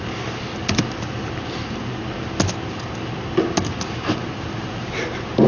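A few separate computer keyboard keystrokes and clicks, spaced about a second apart, with a louder knock near the end.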